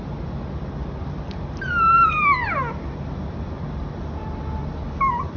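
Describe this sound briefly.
A puppy whimpering and howling: three long, high cries that each fall steeply in pitch.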